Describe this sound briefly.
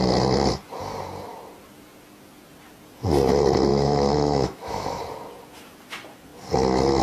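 Sleeping tabby kitten snoring.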